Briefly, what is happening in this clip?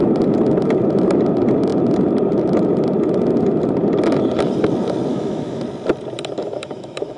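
Wind buffeting the microphone and rolling road noise from a bicycle ridden at speed, with scattered clicks and rattles from the bike.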